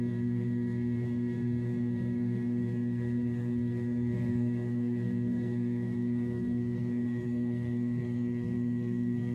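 Cabin sound of a McDonnell Douglas MD-83 climbing after takeoff, its rear-mounted Pratt & Whitney JT8D engines running at steady power: a loud, even drone with a few steady tones in it.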